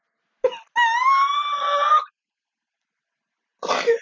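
A woman's short gasp, then a high-pitched excited squeal held for about a second, slightly rising; another squealing outburst starts near the end.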